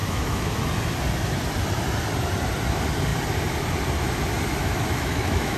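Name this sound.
waterfall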